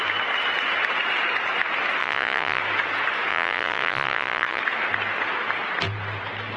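Audience applauding, slowly dying away near the end.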